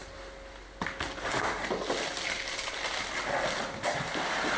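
Cardboard box and plastic packing being handled and opened: sharp knocks about a second in and again shortly after, then rustling and crinkling as a battery is worked out of the box.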